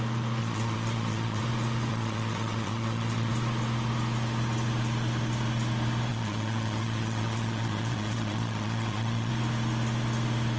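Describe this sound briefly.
Carlisle CC bench torch running its small pinpoint flame against a slice of cedar: a steady hiss under a loud, constant hum.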